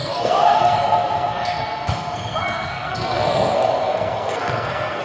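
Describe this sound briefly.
Indoor volleyball play: repeated sharp slaps of the ball being passed, set and hit, with players shouting to each other, echoing in a large gym.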